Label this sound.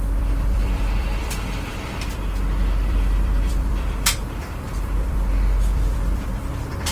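train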